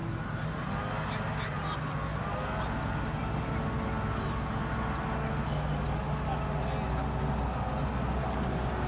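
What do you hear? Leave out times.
Outdoor ambience of a youth soccer game.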